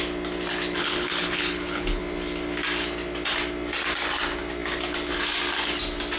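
Paper wrapper of a margarine stick being peeled and crinkled, in several short rustling scrapes, the sharpest near the end, over a steady electrical hum.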